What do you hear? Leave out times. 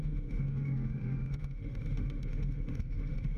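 Mountain bike rolling fast over a dirt trail, picked up by a camera mounted on the front fork: a loud steady rumble of the front tyre and wind on the microphone, with sharp knocks and rattles here and there as the wheel hits bumps.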